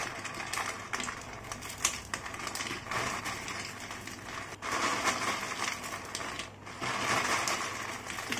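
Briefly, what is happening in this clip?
Crisp deep-fried kara sev strands (besan and rice flour) being snapped and crushed by hand into short pieces.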